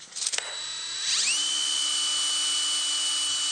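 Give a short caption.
Electric drill boring mounting holes in an MDF waste board.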